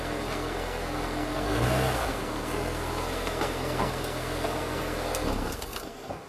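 Honda S2000's electric soft top folding down, its motor giving a steady low hum that swells briefly about one and a half seconds in and stops about five seconds in as the roof finishes stowing.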